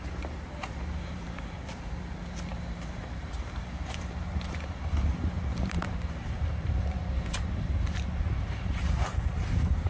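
Engine idling, a steady low rumble that grows louder about halfway through, with light footsteps and a few small clicks.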